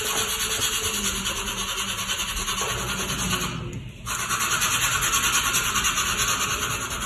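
Rapid back-and-forth shading strokes scratching on paper, with a brief pause about four seconds in.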